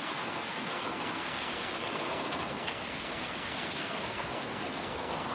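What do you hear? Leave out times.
Snowplow truck running steadily with its front plow blade down, pushing snow along the road: a continuous mix of engine noise and the blade scraping through snow.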